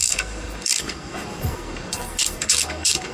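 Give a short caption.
Hand ratchet on a long socket extension clicking in short back-and-forth strokes, tightening the base bolts of a new breather tower on a VW waterboxer engine.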